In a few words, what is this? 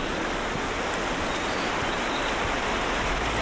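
stream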